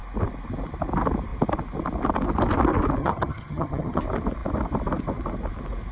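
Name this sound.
wheel loader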